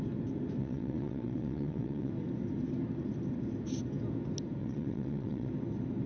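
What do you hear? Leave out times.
Airliner cabin noise during descent for landing: a steady low rumble of engines and airflow heard from inside the cabin.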